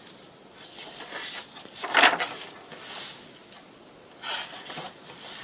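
Paper pages of a handmade junk journal rustling as a flip-out is opened and pages are turned, in several short bursts, the loudest about one and a half seconds in.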